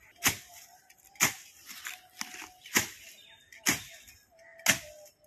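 Long-handled garden kirpan blade swung through weeds, swishing and slicing the stems with six sharp strokes about once a second.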